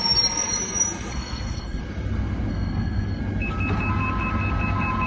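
GYSEV Ventus electric train squealing high as it comes to a stop. About three and a half seconds in, a rapid repeated beep starts: the door-opening signal.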